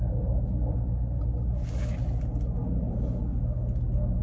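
A truck's engine idling, heard as a steady low hum from inside the sleeper cab. There is a brief hiss about one and a half seconds in.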